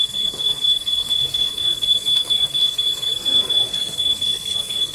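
Smoke alarm sounding in rapid, regular high-pitched beeps, about four a second, set off by burned food.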